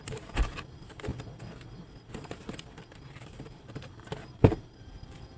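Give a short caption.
Cardboard model-kit box handled and turned over in the hands: soft rubbing and light taps.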